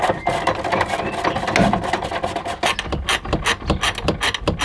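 Hand socket ratchet clicking in quick runs as it winds down the bolt of the battery hold-down clamp. The clicks grow sharper and more regular in the second half.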